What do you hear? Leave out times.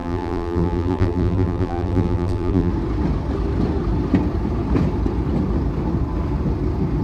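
Train running through a tunnel, heard from on board: a steady, loud rumble of wheels and running gear.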